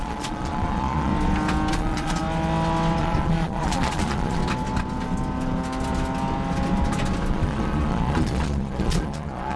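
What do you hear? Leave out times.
Rally car engine heard from inside the cabin, pulling hard on a gravel stage. The revs climb through the gears.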